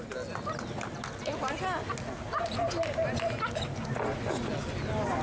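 Ringside background of crowd voices and calls with scattered sharp clicks, and young German Shepherd dogs whining and yipping in short high calls.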